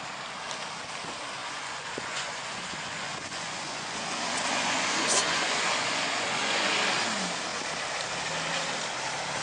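Off-road 4x4 engine pulling the vehicle through a muddy, grassy ditch, revving up with a rising pitch around five to seven seconds in and getting louder as it comes close, over a broad rush of noise.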